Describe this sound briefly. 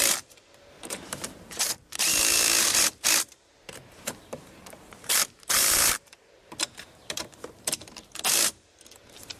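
Cordless drill-driver on a long socket extension, running in a series of short and longer bursts as it drives the mirror's 10 mm mounting nuts onto their studs.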